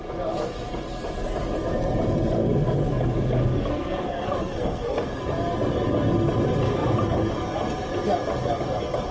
microphone under millstone in windmill milling wheat and rye flour.
Recording made for the project "Over de grens - de overkant" by BMB con. featuring Wineke van Muiswinkel.